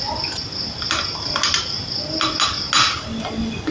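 Metal ladle clinking against a metal cooking pot while hot bandrek is scooped out, with several sharp clinks, the loudest about three seconds in.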